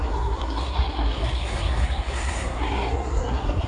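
Outdoor garden ambience: faint bird chirps and short whistles over a low, steady rumble.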